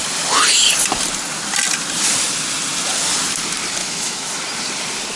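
Small forest stream flowing steadily, with a brief swish about half a second in and a couple of short clicks at about two seconds.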